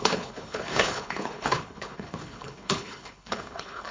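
Clear plastic cake tray and cardboard cake box being handled: irregular crinkling and crackling clicks as the tray is slid into the box and the box is closed.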